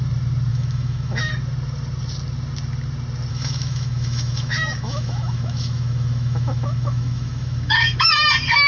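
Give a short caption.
Backyard chickens calling and clucking in short scattered calls.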